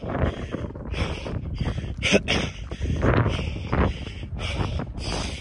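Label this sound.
breathing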